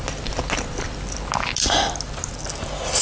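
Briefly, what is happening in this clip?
Eating sounds: chewing and crunching mouthfuls of crispy smashed fried chicken (ayam geprek) with rice, eaten by hand, as a dense run of small crackles and wet mouth clicks over a low steady hum.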